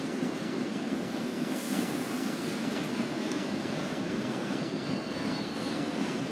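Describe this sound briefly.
Freight train of autorack cars rolling past at close range: a steady rail rumble with a continuous, rhythmic clickety-clack of wheels over rail joints.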